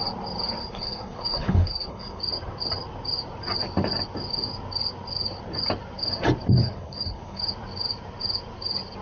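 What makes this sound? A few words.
dog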